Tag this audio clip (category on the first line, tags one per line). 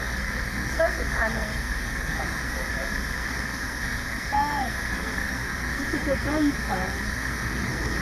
Soundscapes > Nature
field-recording
Dendrophone
sound-installation
phenological-recording
soundscape
data-to-sound
raspberry-pi
modified-soundscape
natural-soundscape
nature
artistic-intervention
alice-holt-forest
weather-data